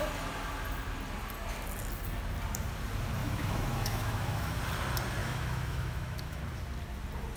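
Steady low background rumble of a small eatery, with a few light clicks of wooden skewers and dishes and faint chatter.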